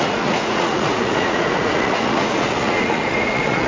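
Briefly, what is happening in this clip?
New York City subway train pulling out of an underground station.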